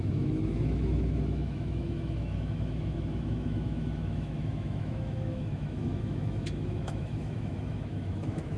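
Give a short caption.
Fendt 1050 tractor's 12.4-litre MAN turbocharged six-cylinder engine running steadily under load, heard from inside the cab as an even low hum and rumble.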